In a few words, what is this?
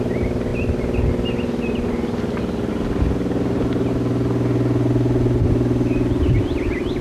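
birds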